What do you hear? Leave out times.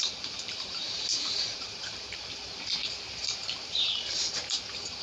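Eating with the hands from stainless steel plates.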